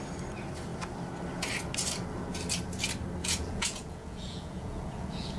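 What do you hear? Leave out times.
Steady low outdoor background rumble.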